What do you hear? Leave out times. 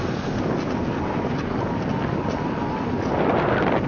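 Wind buffeting the microphone of a bicycle-mounted camera, over the hum of the bike's tyres rolling on pavement while riding.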